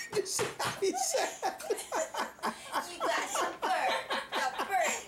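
People laughing, a long run of short repeated laughs, several a second, easing off near the end.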